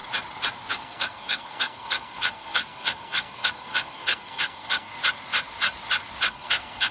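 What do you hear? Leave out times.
Nelson SR150 big-gun sprinkler.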